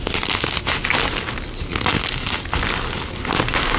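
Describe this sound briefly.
Blocks of white gym chalk being crumbled and crushed by hand: dry, powdery crunching and crackling, with sharp snaps here and there as chunks break apart.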